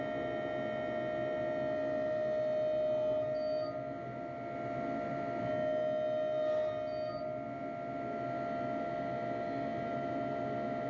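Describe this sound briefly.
Ship's deck crane machinery running with a steady, high whine heard inside the operator's cab. Its main tone briefly dips and swells a few times as the control levers are worked.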